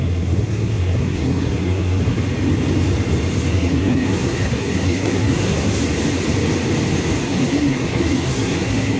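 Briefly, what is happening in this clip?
A freight train running through a station.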